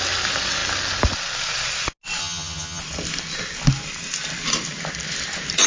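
Chicken curry cooking in a clay pot: a steady sizzle with a few short knocks of a metal spoon against the pot. Near the end a brief louder scrape as the spoon is stirred through the curry.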